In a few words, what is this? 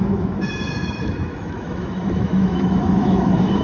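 tram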